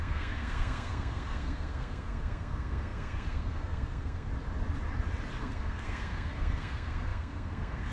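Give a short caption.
Steady low rumble of a motor coach's engine and tyres at motorway speed, heard from inside the passenger cabin.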